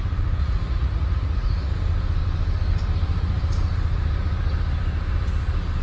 三元宮, Yangmei Dist., Taoyuan City - In the square
In the square of the temple, Birds sound, Chicken sound, traffic sound, Sweeping voice
26 August 2017, 07:12